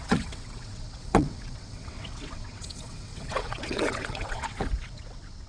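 Canoe paddling: soft splashes and drips of a paddle in the water, with a sharp knock about one and a half seconds in and a cluster of splashes past the middle.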